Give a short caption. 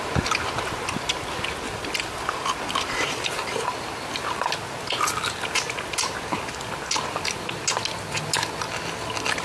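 Close-up mouth sounds of two people biting and chewing roasted pig legs.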